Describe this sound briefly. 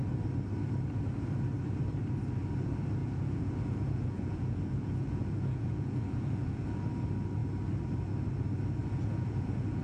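ATR 72-500 turboprop engines and propellers droning steadily, heard through the cabin on final approach.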